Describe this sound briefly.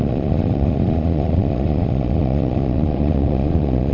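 Steady low rumble of a car being driven: engine and road noise running on without a break.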